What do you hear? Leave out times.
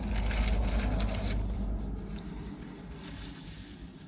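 Someone eating in a parked car: quiet chewing and the paper wrapper of a pulled pork sandwich rustling.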